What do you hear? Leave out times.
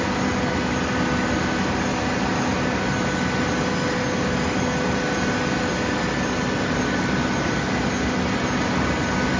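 Automatic horizontal hydraulic baler running: a steady hum from its hydraulic power unit.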